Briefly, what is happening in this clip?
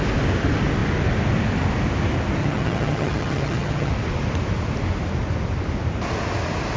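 Whitewater of a mountain creek rushing and cascading over granite, a loud steady hiss of falling water.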